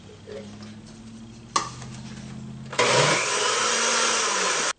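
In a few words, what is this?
blender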